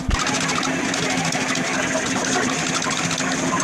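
Metal lathe running with no cut, a steady mechanical hum with fine rapid ticking, and a single knock just after the start as the tool is backed off.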